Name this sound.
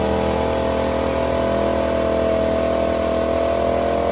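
truck engine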